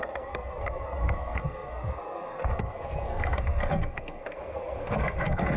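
Muffled underwater sound picked up by a GoPro in its waterproof housing inside a submerged lobster trap: a low rumble with scattered faint clicks, and a few louder knocks about three and a half and five seconds in.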